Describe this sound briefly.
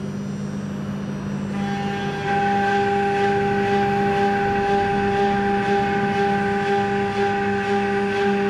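CNC router spindle running at high speed and milling grooves into a wooden board: a steady, high spindle whine with the rasp of the bit cutting wood.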